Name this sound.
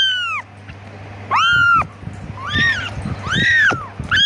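kitten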